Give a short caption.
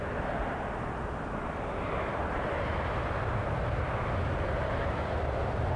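Japan Airlines Boeing 767 on final approach to landing, its twin jet engines giving a steady, even noise.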